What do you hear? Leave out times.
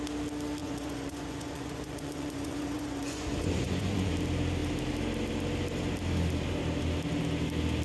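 Stick-welding arc crackling and hissing as a Lincoln 308 1/8-inch stainless electrode is run vertical up at about 127 amps.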